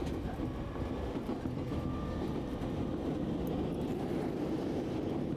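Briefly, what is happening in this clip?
Yamanote Line electric commuter train heard from inside the car as it pulls out of the station.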